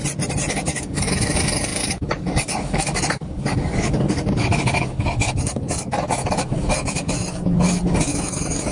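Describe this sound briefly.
Ballpoint pen scratching across paper in quick strokes, with short breaks where the pen lifts.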